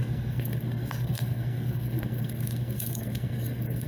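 A steady low electrical hum with a handful of sharp, separate clicks, a pair about a second in and a few more around three seconds.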